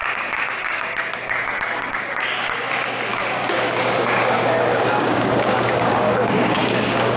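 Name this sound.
table tennis ball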